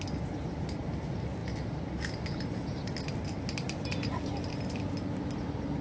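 Outdoor background rumble with scattered light clicks and ticks, thickest between about two and four seconds in, and a faint steady hum from about four seconds in.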